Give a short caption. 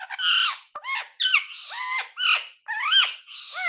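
Rose-ringed parakeet (Indian ringneck) calling.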